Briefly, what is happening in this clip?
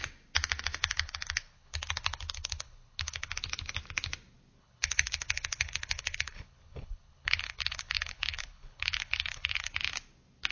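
Meletrix Zoom TKL mechanical keyboard being typed on. It has pre-lubed Wuque Studio switches under PBT keycaps on a polycarbonate plate, and is gasket-mounted with poron dampeners.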